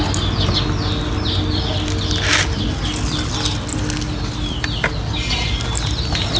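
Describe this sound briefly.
Farmyard ambience: chickens clucking and a long run of rapid high chirps, with a few sharp clicks of dry wooden sticks being laid into a clay stove.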